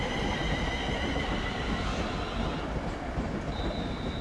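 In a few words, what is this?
train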